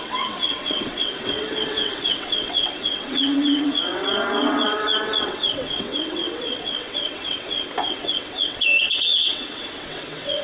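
Farm ambience: cattle mooing, with one longer moo in the middle, over a bird chirping rapidly and steadily at about four chirps a second. A louder burst of chirping comes near the end.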